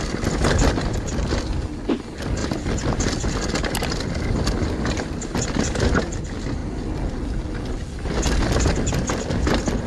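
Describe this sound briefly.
Mountain bike ridden fast down a rough downhill trail: a steady rumble of tyres over the ground, with frequent sharp knocks and rattles from the bike over bumps.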